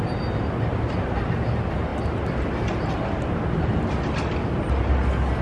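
Steady city street noise: a low rumble of traffic, swelling louder for a moment about four and a half seconds in.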